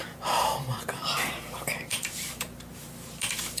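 Soft computer keyboard key clicks: one about halfway through and a quick cluster of clicks near the end, as keys are pressed to skip the playing video back. A soft breath and a quietly spoken 'okay' come in between.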